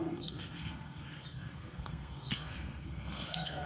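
A bird chirping: four short, high chirps about a second apart.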